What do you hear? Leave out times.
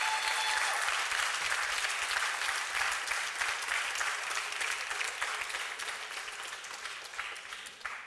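Audience applauding.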